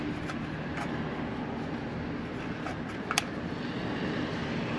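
Steady low rumble of outdoor background noise with a few small clicks from hands working a walk-in cooler's defrost time clock. The sharpest click comes about three and a half seconds in.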